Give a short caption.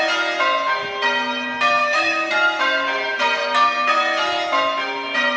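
Change ringing on the ring of six church bells of St Mary the Virgin, Turville (tenor 7-3-11 cwt in B-flat, with an Eijsbouts treble). The bells strike one after another in a steady, even rhythm without a break.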